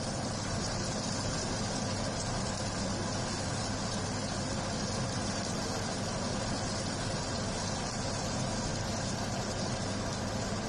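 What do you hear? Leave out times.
Aubergine slices frying in hot oil in a frying pan, with a steady sizzle.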